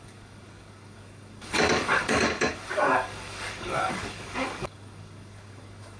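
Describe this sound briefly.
Household items clattering and knocking in a kitchen cupboard as someone crawls into it. There are two bursts.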